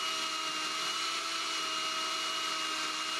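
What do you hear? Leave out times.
Countertop blender motor running at a steady pitch, blending a smoothie of blackberries, milk, yogurt and applesauce.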